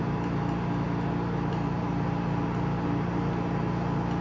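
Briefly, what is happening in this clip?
Steady mechanical hum with a few fixed tones.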